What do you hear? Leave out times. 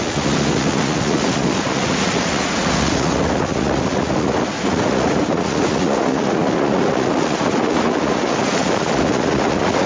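Steady rush of wind buffeting the microphone on the open deck of a moving car ferry, with the wash of the sea alongside.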